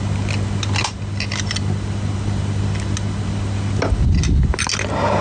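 Light, scattered clicks and taps of metal tweezers working at a servo's wire joints while desoldering, over a steady low electrical hum, with a duller bump about four seconds in.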